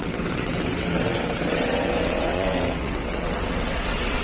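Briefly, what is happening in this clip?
A motor vehicle engine running steadily.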